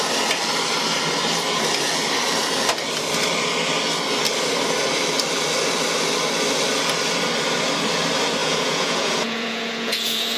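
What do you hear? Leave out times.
Propane torch preheating an aluminium casting: a steady rushing flame.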